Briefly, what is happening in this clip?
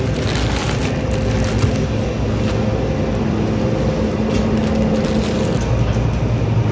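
Supermarket ambience: a steady machine hum, as from refrigerated display cases, over the low rumble of a shopping cart being pushed.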